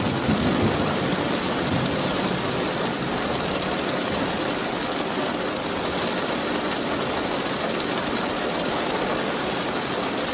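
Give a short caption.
Steady heavy rain with thunder rumbling several times.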